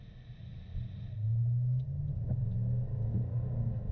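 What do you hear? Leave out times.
Car engine and road noise from inside the car, a steady low rumble.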